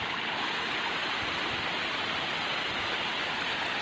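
Water running in a rice-field drainage ditch, a steady even rushing.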